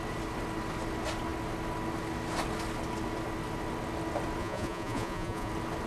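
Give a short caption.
Steady hum of an 1100-gallon-an-hour water pump with water running down a small cleanup sluice.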